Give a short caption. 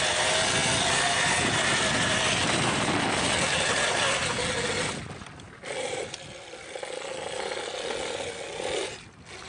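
Electric dirt bike being ridden on a trail: the motor's whine rises and falls with speed over a steady rush of noise.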